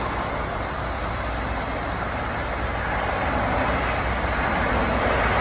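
Steady rumble of distant road traffic, growing a little louder near the end.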